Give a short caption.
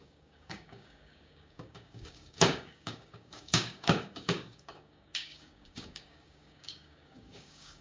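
Pointed hand tool scraping and jabbing at the taped seam of a large cardboard TV carton: irregular scratches and knocks.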